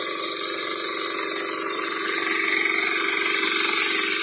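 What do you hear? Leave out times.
Engine of a '740' two-wheel walk-behind tractor running steadily under load while its rotary attachment cuts through soil and throws it to the side.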